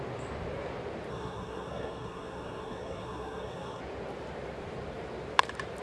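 Steady murmur of a ballpark crowd, then near the end a single sharp crack of a wooden bat meeting the ball as the batter pops the pitch up.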